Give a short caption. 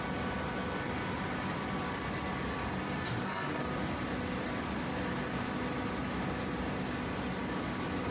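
A horizontal hydraulic baler's power unit running with a steady hum.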